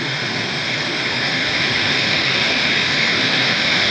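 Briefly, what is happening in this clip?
CNC plasma cutting and drilling machine at work over a steady machine noise.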